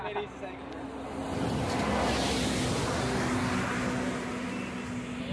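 A bus passing close by on the road. Its engine and tyre noise swells about half a second in and stays loud, with a steady hum running through it.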